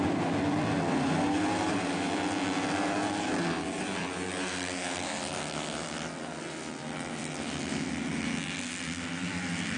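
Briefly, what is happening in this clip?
A pack of 150 cc four-stroke sport motorcycles racing, many engines revving hard at once, their pitches rising and falling as the riders work through the gears.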